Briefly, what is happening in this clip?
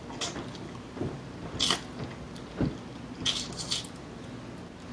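Close-up eating sounds of crab.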